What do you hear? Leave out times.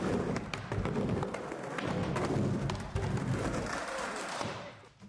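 Skateboard dropping in on a wooden mini ramp.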